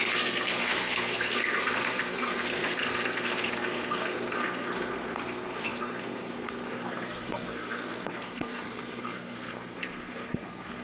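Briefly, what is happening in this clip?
Aquarium sump with water splashing and gurgling as it falls from the PVC drain pipes into its glass chamber, over a steady low hum.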